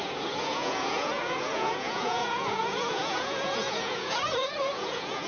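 Several radio-controlled 1/8-scale truggies racing, their motors whining high and constantly rising and falling in pitch as they accelerate and slow through the track.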